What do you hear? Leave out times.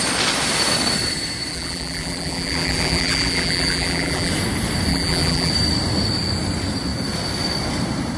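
Loaded freight train of covered hopper wagons, about 2000 tons, rolling past close by with a low rumble of wheels on rails.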